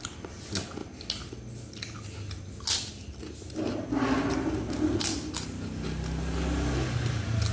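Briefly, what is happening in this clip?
Close-miked biting and chewing of chicken satay pulled off bamboo skewers, with many sharp mouth clicks.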